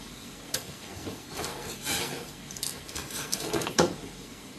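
Metal kitchen tongs clicking and tapping as fried pineapple pieces are picked out of a wire mesh strainer and set on a plate: a few sharp clicks, the loudest near the end, with soft scraping and rustling between.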